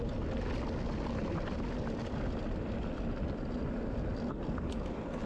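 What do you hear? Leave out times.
Mountain bike rolling fast down a dirt singletrack: a steady rush of tyre noise and wind on the camera microphone, with small rattles from the bike over the bumps.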